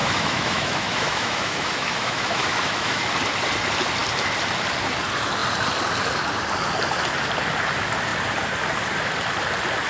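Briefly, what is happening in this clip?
Seawater from a coastal surge flowing down a flooded lane.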